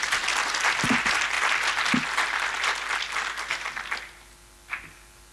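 Audience applauding a finished talk, the clapping dying away about three and a half seconds in. Two dull thumps sound among the clapping, and there is one short sharp click about a second after it ends.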